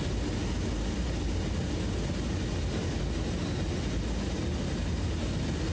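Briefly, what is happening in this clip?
Steady low rumble of a vehicle under way, an even engine-and-motion noise that holds constant without breaks.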